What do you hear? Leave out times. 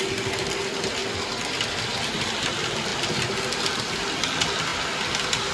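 H0 scale model train, a Roco class 35 steam locomotive model hauling double-deck coaches, running along the layout's track: a steady whir of the small motor and rolling wheels, with occasional faint clicks.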